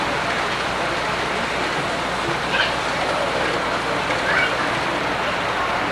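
O scale model freight train rolling over a steel trestle, a steady rushing of metal wheels on the rails, with two brief louder clicks about three and four and a half seconds in.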